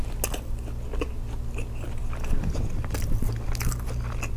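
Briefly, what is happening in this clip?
Close-miked chewing and biting of a chicken wrap's filling of grilled chicken and lettuce: wet mouth sounds with crunchy bites.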